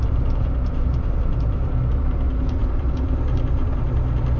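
New Holland TC56 combine's diesel engine running steadily, heard from inside the cab, with a constant low hum.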